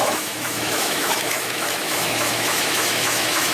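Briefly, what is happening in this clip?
Factory machinery running steadily, with a fast, even repeating clatter over a pulsing low hum.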